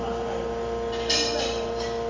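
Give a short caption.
La Spaziale S2 espresso machine's pump running with a steady hum as it pulls a test single shot on its freshly calibrated dose.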